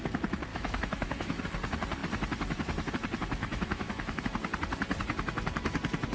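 Helicopter rotor blades beating in a fast, even chop, which stops near the end.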